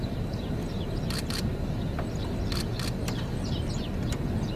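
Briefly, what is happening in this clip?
Steady wind noise on the microphone.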